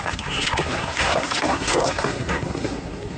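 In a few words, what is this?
wading footsteps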